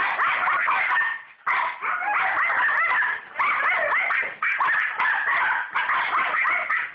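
French bulldog vocalizing loudly and almost without pause, a stream of high yips and whines that slide up and down in pitch, broken by a few short pauses.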